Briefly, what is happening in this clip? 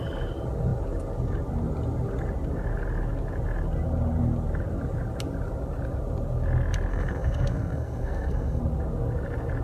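Steady low rumble of a moving vehicle heard from inside its cabin, with a few faint clicks and brief higher tones now and then.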